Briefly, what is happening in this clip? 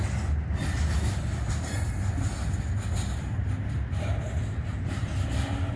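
Freight train of gondolas and boxcars rolling past close by: a steady low rumble of steel wheels on rail.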